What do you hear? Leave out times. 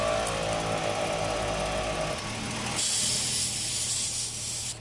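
ARB CKMTA12 twin-motor 12-volt air compressor running steadily while inflating a truck tire.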